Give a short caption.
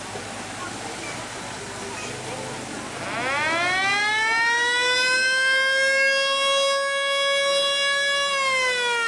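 Fire engine sirens.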